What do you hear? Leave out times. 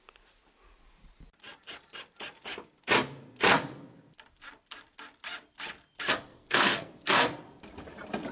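Wall-mounted garden hose reel being turned as the hose is wound onto it.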